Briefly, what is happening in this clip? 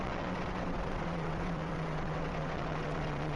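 Nissan Silvia S13's engine heard loud from inside the cabin while driving a track lap.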